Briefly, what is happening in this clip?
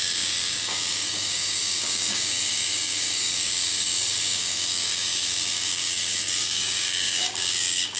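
Electric tattoo machine buzzing steadily as it needles ink into skin.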